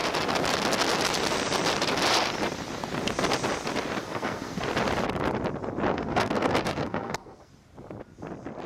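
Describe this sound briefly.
Wind buffeting the camera's microphone.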